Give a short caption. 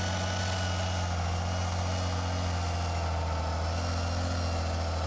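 Tatra 813's air-cooled V12 diesel engine running hard, loud and steady up close.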